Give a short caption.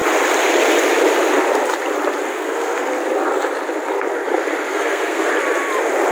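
Steady wash of small sea waves lapping in the shallows.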